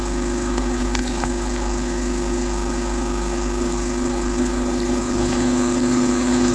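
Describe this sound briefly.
Steady electrical hum on an old home-video soundtrack: a dense stack of unchanging buzzing tones.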